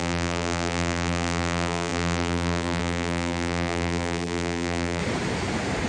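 Flash-flood waterfall and torrent of muddy floodwater rushing through a rock canyon: a steady, even roar of falling and churning water.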